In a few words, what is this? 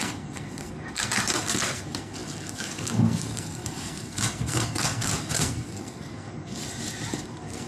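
plastic bag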